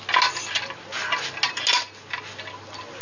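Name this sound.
metal tool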